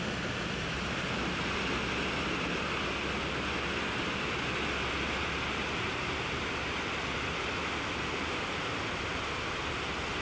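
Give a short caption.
Steady rush of shallow sea water washing over sand at the water's edge.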